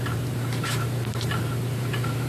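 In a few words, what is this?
Stirling engine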